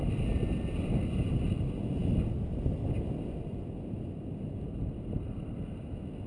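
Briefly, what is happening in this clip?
Wind rushing over the microphone of a paraglider pilot's camera in flight.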